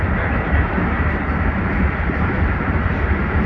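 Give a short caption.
Amtrak Acela train running: a steady low rumble with a rushing hiss over it.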